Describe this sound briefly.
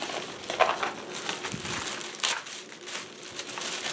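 Cardboard packaging and a crinkly plastic bag being handled as a new bicycle disc brake rotor is unpacked.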